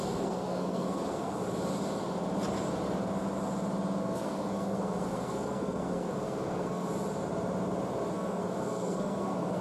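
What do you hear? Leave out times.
Keihan 1000 series electric train standing at the platform with its equipment running, a steady hum.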